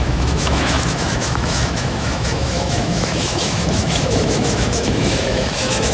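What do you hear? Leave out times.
Dry pastel rubbing faintly across drawing paper in repeated strokes.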